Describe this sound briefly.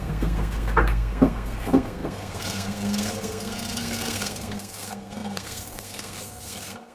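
Bristle paintbrush rubbing and scrubbing oil paint onto a canvas in repeated, uneven strokes.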